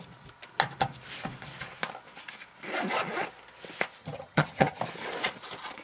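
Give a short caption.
Handling noise of a handheld moisture meter being tucked into its soft carrying case and the case closed: irregular scuffs and small clicks.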